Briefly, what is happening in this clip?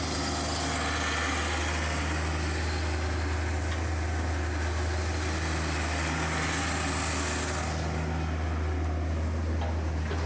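Caterpillar 305 D CR mini excavator's diesel engine running at a steady speed, a deep even hum.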